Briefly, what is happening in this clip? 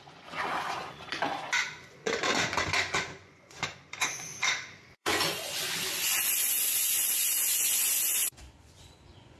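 A metal spoon stirring thick chicken curry in an aluminium pressure cooker, scraping and clinking against the pot in irregular strokes.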